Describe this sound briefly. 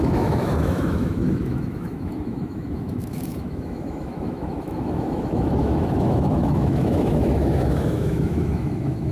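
Wind buffeting the microphone.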